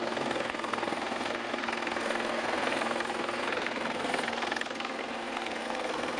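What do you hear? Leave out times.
A helicopter in flight: its main rotor beats rapidly and steadily, with steady engine and gearbox tones running underneath.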